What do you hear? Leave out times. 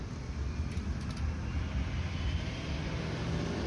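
Vehicle running: a steady deep rumble.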